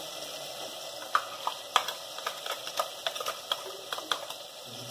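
Onion-and-spice masala sizzling in oil in a steel pressure cooker as tomatoes are tipped in from a steel bowl, with a run of sharp clicks and taps from about a second in until near the end.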